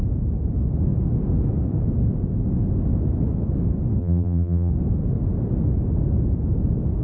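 Steady low rumbling rush of outdoor wind on the microphone beside a burning campfire, with no distinct crackles standing out.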